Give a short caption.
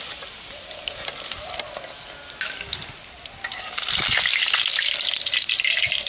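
Lentil dumplings (bori) frying in oil in a karahi, with a metal spatula clicking and scraping against the pan.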